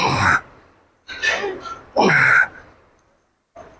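A man breathing hard through a set of EZ-bar lying triceps extensions (skull crushers): a sharp exhale at the start, a softer breath about one and a half seconds in, and a louder exhale with voice in it, falling in pitch, a little past two seconds in.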